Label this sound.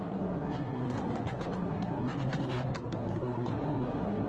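spoon and strainer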